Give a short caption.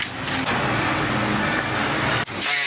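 Masking tape being torn and peeled off a truck's sheet-metal fender, a rough crackling.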